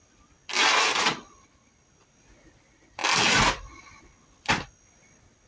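A blue t-shirt being torn apart by hand: two rips of fabric of about half a second each, then a short sharp rip about four seconds in.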